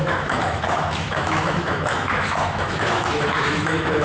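Table tennis balls clicking on bats and table, sharp irregular ticks about two a second, from more than one table in play.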